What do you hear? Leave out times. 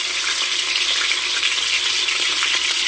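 Chunks of seasoned goat meat sizzling in hot oil in a pot as they are added and moved with a spatula.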